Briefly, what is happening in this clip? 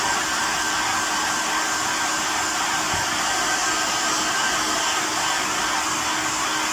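Handheld hair dryer running steadily, a constant rush of air with a faint steady motor hum, blowing over fresh spray paint to dry it.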